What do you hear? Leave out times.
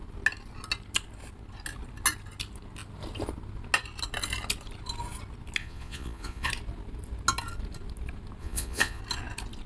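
Metal spoons and forks clinking and scraping against ceramic bowls of noodle soup in many short, irregular clicks, with slurping of noodles and soup between them.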